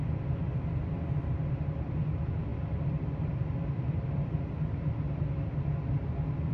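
Wind tunnel fans running at a steady speed: a constant rush of moving air over a low hum, unchanging throughout.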